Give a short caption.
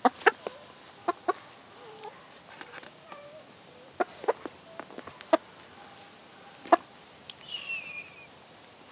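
Barred Rock hen making soft, faint clucks while held in a lap, with sharp clicks in small clusters from scissors snipping her wing feathers.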